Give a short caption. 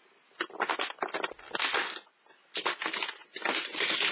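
Crackling and rustling of a cardboard chocolate advent calendar door being pushed open and a foil-wrapped chocolate taken out, a quick run of short crinkling noises.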